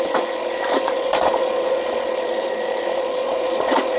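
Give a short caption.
Light, scattered clicks and taps from hand tools and a pump oil can being worked over an LS3 engine's rocker arms, about a dozen irregularly spaced, over a steady faint hum.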